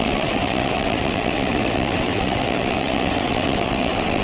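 Steady rush of water discharging through a dam's open spillway gates and churning into the river below.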